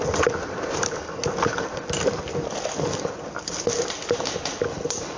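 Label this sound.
footsteps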